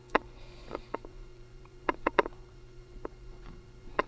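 Scattered light clicks and taps of small parts being handled as a new shaft seal is pushed snugly onto the pump motor's shaft, a few bunched together a little after halfway, over a faint steady hum.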